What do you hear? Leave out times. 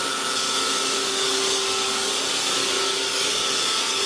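Hydraulic pump of a Strippit LVD 165-ton CNC press brake running steadily: a continuous hum and whine over a hiss.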